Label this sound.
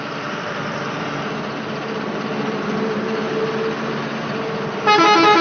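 vehicle horn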